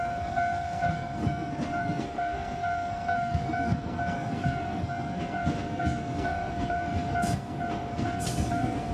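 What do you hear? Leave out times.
Japanese level-crossing warning bell ringing steadily while a JR Kyushu 817-series electric train runs past with heavy wheel rumble and clatter over the rail joints.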